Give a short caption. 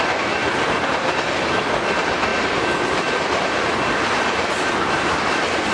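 Crude-oil tank cars of a long freight train rolling past: the steady noise of steel wheels running over the rails, with a faint steady high-pitched whine.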